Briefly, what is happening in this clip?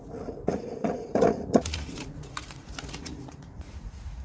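Packaging of a reel of MIG welding wire crinkling and tearing as it is unwrapped, with scattered clicks and knocks as the spool is handled and fitted into the welder.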